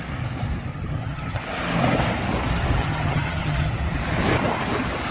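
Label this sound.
ocean waves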